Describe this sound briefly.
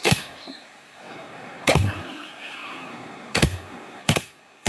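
JOK pneumatic brad nailer firing again and again, driving brads through a plywood panel into a wooden box frame.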